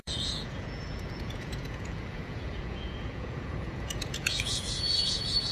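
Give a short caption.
Small street kitten meowing.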